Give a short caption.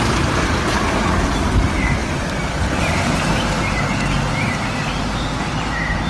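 Mercedes-Benz Sprinter minibus driving away, its engine and tyre noise fading as it goes.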